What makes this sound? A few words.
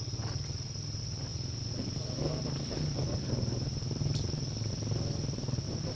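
insects, vehicle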